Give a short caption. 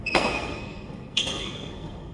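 Badminton rally.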